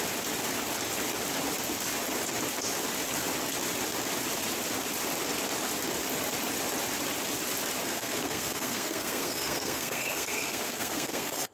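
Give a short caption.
Steady rain falling on palm fronds and garden foliage.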